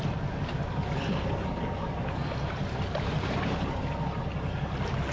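Steady low rumble of wind buffeting the microphone, with water washing against the boat's hull.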